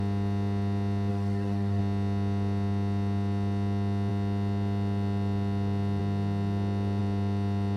Lithuania, Utena, electrical transformer
droning in the fields